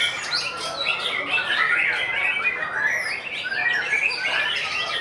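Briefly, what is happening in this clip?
White-rumped shama singing: a fast, unbroken run of varied whistles, trills and chattering notes.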